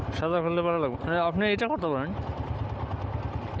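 Single-cylinder motorcycle engine idling at standstill with a steady low pulse, under a man's voice speaking for about two seconds. From about halfway in, only the idle is heard.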